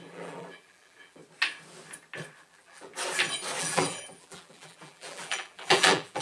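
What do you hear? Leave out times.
Plastic cart body and steel axle being handled.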